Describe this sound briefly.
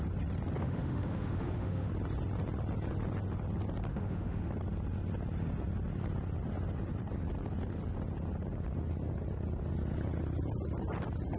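Harley-Davidson V-twin motorcycle engine running steadily at road speed, heard from on the bike, with wind rushing over the microphone.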